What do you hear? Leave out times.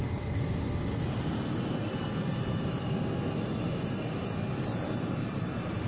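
Jet aircraft engine running steadily: an even rushing noise, heaviest in the low range, with faint steady whine tones above it.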